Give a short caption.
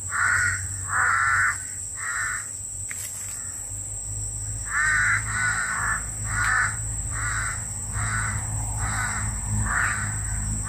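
Crows cawing over and over.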